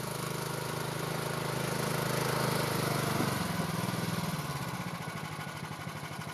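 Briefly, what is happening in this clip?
The small engine of a Yeti stand-on tracked snow machine runs steadily, growing louder as the machine comes closer.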